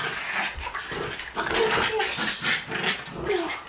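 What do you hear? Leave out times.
Small chihuahua–French bulldog mix dog growling and yipping in short, irregular bursts while roughhousing in play.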